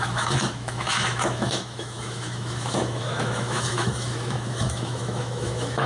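Sleeved Magic: The Gathering cards being drawn and laid down on the playmat: a few light clicks and slaps of the cards, several in the first two seconds, one about three seconds in and another near the end.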